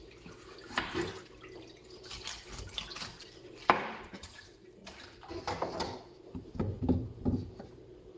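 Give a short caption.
Irregular knocks and clatter of a raw chicken being cut up on a plastic cutting board.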